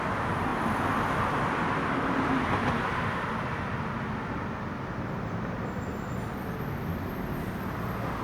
대한민국 서울특별시 서초구 서초대로 389 - Bus stop, Cicada
Bus stop, Cicada
버스정류장, 매미 울음소리
9 August 2019, ~13:00